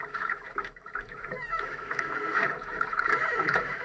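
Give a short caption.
Water gurgling and lapping against the hull of a Laser sailing dinghy moving in light air, with many small splashes and clicks.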